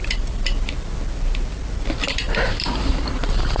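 Shrink-wrapped cardboard box being handled: faint clicks and crinkling of plastic film, with a louder stretch of crinkling a little past the middle.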